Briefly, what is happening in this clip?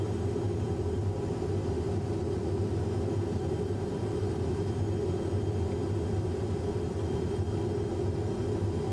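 Airbus A320 full flight simulator's in-flight cockpit sound: a steady drone of simulated engine and airflow noise, with a deep hum beneath, unchanging throughout.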